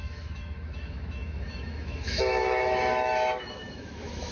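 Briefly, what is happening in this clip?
Freight train's diesel locomotive air horn sounding the grade-crossing signal, two long blasts, one short and one long, the last the loudest, over a crossing bell ringing rapidly and steadily. The rumble of the locomotive builds after the last blast as it reaches the crossing.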